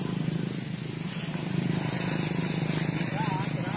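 A steady low hum, like a distant engine running, with a few faint high chirps over it.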